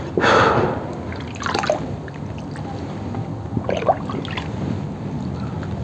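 Water in a plastic paddling pool sloshing and dripping in a few short splashes as a hand moves in it, the loudest about half a second in.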